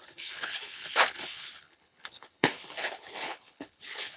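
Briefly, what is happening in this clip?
A cardboard mailer box being opened and the nail products and plastic bags inside handled.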